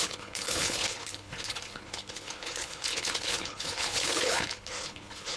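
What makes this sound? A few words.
plastic bag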